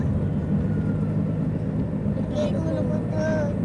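Steady low rumble of a car's engine and tyres on the road, heard from inside the moving car. Voices talk briefly over it a little past halfway.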